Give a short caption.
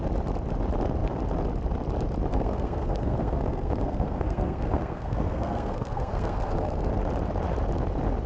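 Steady rush of wind on the microphone of a camera mounted on a moving motorcycle at road speed, with the bike's running noise buried in it.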